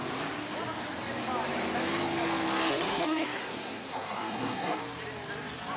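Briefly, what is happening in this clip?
Winged sprint cars' V8 engines running together around the dirt oval, their pitch rising and falling as the cars circle the track.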